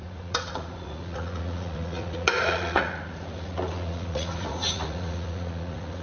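A spoon scraping and knocking against a pan while semolina and chopped vegetables are stirred and roasted in oil. There are a few sharper knocks about halfway through, over a steady low hum.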